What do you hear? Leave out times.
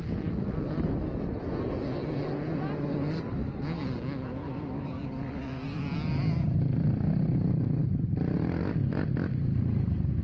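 A motorcycle engine running on the track.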